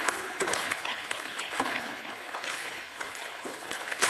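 Irregular sharp clacks of floorball sticks and the plastic ball striking the floor, the goal and the goalkeeper's gear, with a louder crack near the end.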